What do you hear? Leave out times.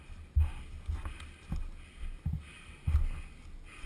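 Dirt bike engine running at low speed over rough ground, heard through a camera on the bike or helmet, with uneven low thumps and jolts on the microphone.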